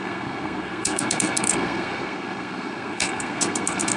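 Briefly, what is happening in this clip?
Typing on a computer keyboard.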